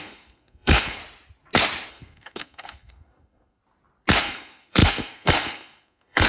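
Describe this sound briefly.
.22 rimfire semi-automatic rifle fired in quick strings, about thirteen shots.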